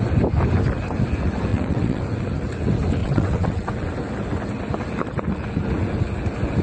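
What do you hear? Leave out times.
Mountain bike descending a dirt trail at speed: steady wind buffeting the action camera's microphone over the low rumble of tyres on dirt, with occasional clicks and rattles from the bike.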